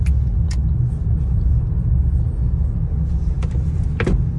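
Steady low rumble inside a car's cabin, with a few light clicks from handling a lip gloss tube. About three and a half seconds in comes a single sharp knock as the sun visor is flipped up against the roof lining.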